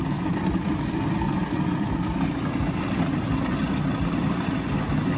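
Food processor motor running steadily, its blade pureeing raw chicken dark meat and egg into a mousseline forcemeat.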